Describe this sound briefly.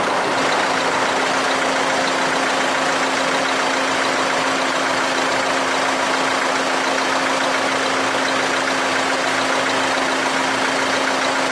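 Car engines idling in a queue at a closed level crossing, a steady hum.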